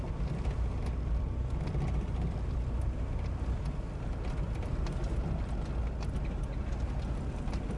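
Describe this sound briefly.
Pickup truck driving slowly on a rough dirt road, heard from inside the cab: a steady engine and tyre rumble with light rattles.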